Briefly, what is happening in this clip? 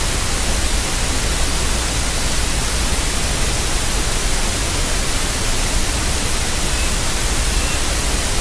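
Steady loud hiss of static from the nest-cam microphone.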